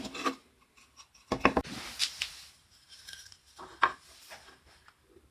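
Plywood pieces being handled and set in place on a worktop: light knocks and scrapes of wood in short clusters. They come just under half a second in, around one and a half seconds in (the loudest), and a little after three and a half seconds in.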